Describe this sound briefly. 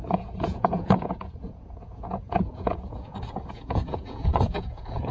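Irregular scraping, rubbing, knocking and clicking of a new plastic blower motor being worked up into its housing under a 2003 Chevrolet Trailblazer's dashboard and bolted in.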